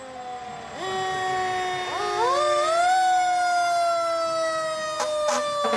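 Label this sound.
siren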